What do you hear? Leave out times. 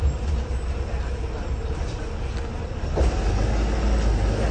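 Inside a Volvo B7RLE single-deck bus on the move.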